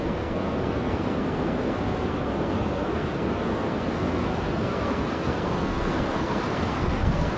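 Steady rushing water of Shirahige Falls and the Biei River, an even, unbroken wash of noise.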